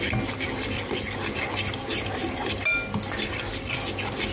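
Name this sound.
fork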